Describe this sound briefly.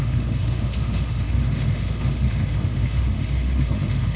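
Water pouring and splashing steadily into a saltwater aquarium's filter area, which is overflowing.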